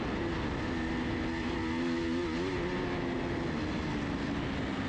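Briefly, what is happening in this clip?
Honda CRF250R's four-stroke single-cylinder engine running under way, its revs rising and falling with the throttle several times.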